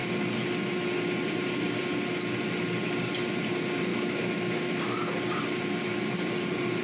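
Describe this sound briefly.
Automatic car wash running: rotating cloth brushes working over a car under water spray, with a steady motor hum and spray hiss.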